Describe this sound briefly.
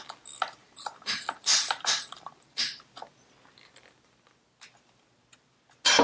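A ring spanner clicking and scraping on the primary drive gear nut of a Vespa PX engine as the nut is worked loose: a run of short metallic clicks.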